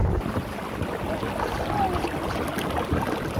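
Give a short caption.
Shallow stream running over rocks, with footsteps scuffing and knocking on the stream stones.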